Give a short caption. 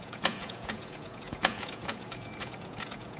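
Industrial heavy-duty sewing machine stitching a cross-stitch seam in fabric: an even clicking, one stitch at a time.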